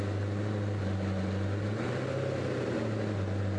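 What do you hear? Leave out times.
A steady low hum.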